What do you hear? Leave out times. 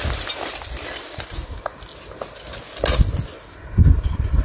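Saw cutting through wood in steady back-and-forth strokes, stopping for a few short pauses.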